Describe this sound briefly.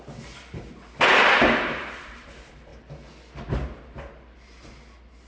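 Knocks and bangs from work on a clothes dryer's body: a few light knocks.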